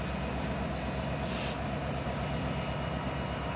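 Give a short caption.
Several Canadian Pacific diesel locomotives moving slowly past with a steady, pulsing engine drone.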